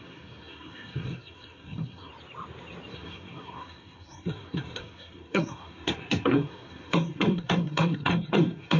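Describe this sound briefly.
Hand hammer striking the wooden planking of a small boat hull.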